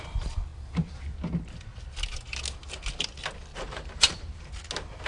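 Plastic connectors and harness clips clicking and rattling as hands unclip the fuel injector wiring harness from the fuel rail, with one sharper snap about four seconds in.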